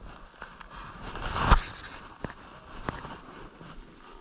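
Snowboard sliding and scraping over snow with wind on the microphone; the scrape builds to a hard thump about one and a half seconds in, followed by a couple of sharp clicks.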